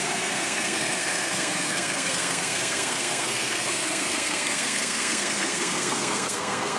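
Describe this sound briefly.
Diesel-electric locomotive hauling a passenger train past: engine running and wheels rumbling on the rails.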